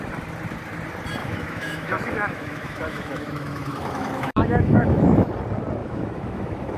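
Highway traffic heard from inside a moving vehicle: engines running steadily, with indistinct voices over it. The sound cuts out for an instant about four and a half seconds in, followed by a brief louder rumble.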